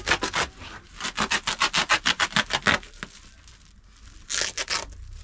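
Hands rubbing and scraping against a basin in quick repeated strokes, about five a second, easing off halfway through and picking up again near the end.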